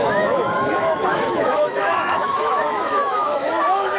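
Sideline spectators at a rugby sevens match shouting and calling out, many voices overlapping, as a player breaks away on a run.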